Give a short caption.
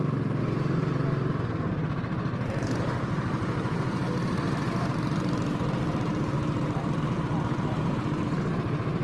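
Cycle kart's small engine running steadily at low revs, heard close up from on board, with a few small shifts in pitch.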